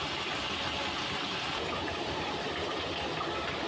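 Tomato chakkuli frying in hot oil in a steel kadai: a steady sizzling hiss with scattered small pops.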